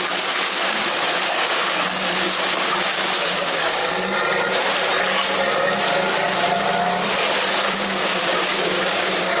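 Diesel engine of a Jeep Wrangler running steadily as it crawls through a muddy gully, with mud and water sloshing under the tyres.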